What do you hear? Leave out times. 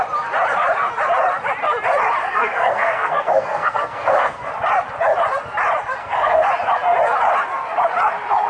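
A pack of hunting dogs yelping and barking without pause, many voices overlapping into one continuous din.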